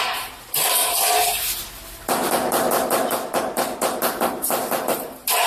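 Rubber mallet tapping a large marble floor tile to bed it level in the mortar: a quick run of short, light knocks through the middle, with heavier knocks near the end. Early on the aluminium straightedge is set down and slid on the tile, giving a knock and some scraping.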